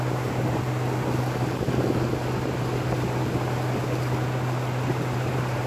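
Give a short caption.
A small boat's engine running steadily at cruising speed, a constant low drone under the hiss of wind on the microphone and water rushing past the hull.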